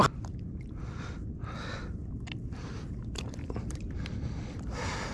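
Crackling handling noise with a few sharp clicks, from hands and a large caught fish held right at the microphone, over a steady low rumble.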